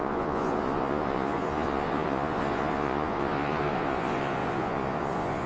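Steady outdoor background noise, an even rushing hiss with no shot or other sharp sound.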